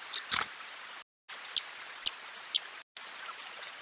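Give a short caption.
Trail-camera microphone hiss broken by short silences where clips are joined, with high, quick bird chirps and a few sharp clicks scattered through it.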